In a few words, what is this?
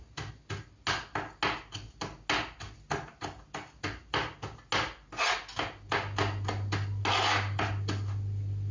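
knife chopping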